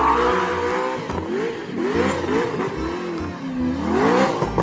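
A drift car's engine revving up and down again and again as the car slides sideways, with tyre squeal underneath.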